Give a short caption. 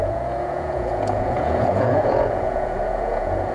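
Lada Niva 4x4's engine running under load as the vehicle crawls up a rutted dirt gully.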